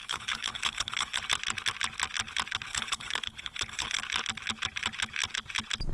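Rapid, even clicking, about nine clicks a second, heard underwater: the rattle of a muskie lure knocking as it swims on the retrieve.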